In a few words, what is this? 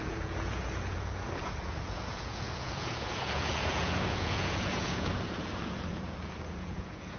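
floodwater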